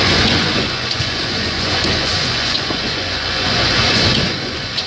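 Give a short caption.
Automatic lighter assembly machinery running: a steady loud hiss with many small clicks and rattles from its pneumatic actuators and parts feeder.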